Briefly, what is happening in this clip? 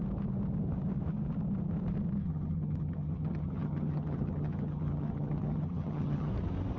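Six-cylinder short-track race car engine running hard at racing speed, heard from a camera mounted on the car, with wind rushing over the microphone.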